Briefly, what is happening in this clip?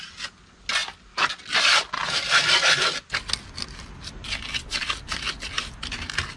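Steel trowel scraping and smoothing wet cement mortar in many short, irregular strokes.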